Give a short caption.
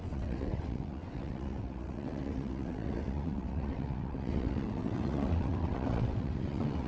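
Union Pacific intermodal freight train passing close by at speed.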